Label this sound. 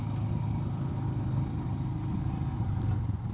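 motorcycle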